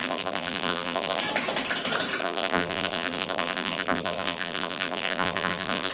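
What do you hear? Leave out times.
Tap shoes striking a stage floor in a fast, continuous flurry of rhythmic taps.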